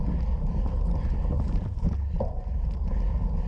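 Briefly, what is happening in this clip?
Wind rumbling steadily on the microphone of a camera riding along on an off-road bicycle, with scattered short clicks and rattles.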